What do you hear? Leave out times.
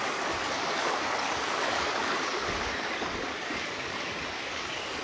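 A few footsteps on loose stones and gravel.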